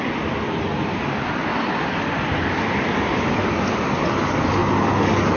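Road traffic going by: steady tyre and engine noise from passing cars, growing a little louder near the end.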